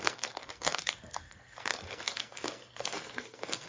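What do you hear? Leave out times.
Plastic candy bag of Crush orange Twizzlers crinkling as it is handled and opened, an irregular run of crackles and rustles.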